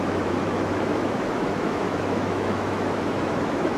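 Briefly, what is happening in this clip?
Steady rush of water from a mountain stream at a check dam, with a low hum underneath that drops out and comes back a few times.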